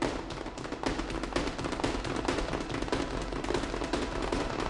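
A rapid, irregular clatter of sharp clicks and knocks, several a second, growing slowly louder.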